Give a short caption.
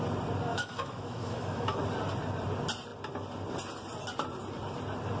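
Wooden spatula stirring thick curry gravy in a large aluminium pot, scraping through the gravy and now and then knocking against the pot's side, over a steady low hum.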